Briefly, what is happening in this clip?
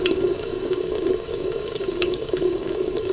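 Bathroom tap running steadily, water pouring into a basin with a constant rushing sound and a steady low note in the pour, with a few small splash ticks.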